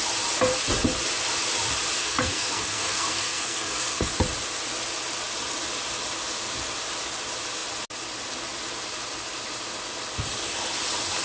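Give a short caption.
Minced garlic and shallots frying in oil in a nonstick pan: a steady sizzle, with scattered knocks and scrapes of a wooden spatula stirring them.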